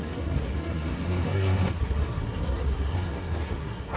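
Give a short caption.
Steady low rumble of a running vehicle engine amid road traffic.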